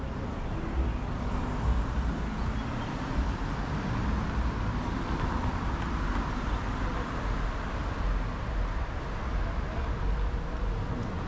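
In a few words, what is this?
road traffic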